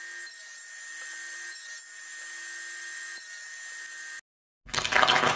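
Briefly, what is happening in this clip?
Table saw running and crosscutting old hardwood fence palings. It starts as a fairly quiet steady whine.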